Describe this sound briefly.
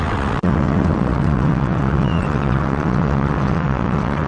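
Ocean waves breaking and washing in, a steady rushing noise with wind on the microphone, switching abruptly several times from one shot to the next.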